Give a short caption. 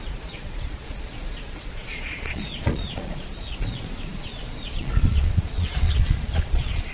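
A bird chirping over and over, each call a short falling chirp.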